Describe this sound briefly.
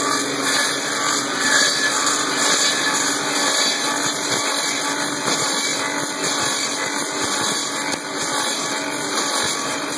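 Klotz lathe running steadily while it cuts a wooden axe handle, a continuous noisy whir of the cutter on wood with a faint steady hum under it.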